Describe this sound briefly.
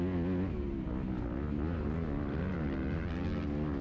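Onboard sound of a 2019 Yamaha YZ250F four-stroke single-cylinder motocross bike being ridden hard on a dirt track: the engine revs rise and fall over and over as the rider accelerates, shifts and rolls off for corners, over a steady rush of wind and dirt noise.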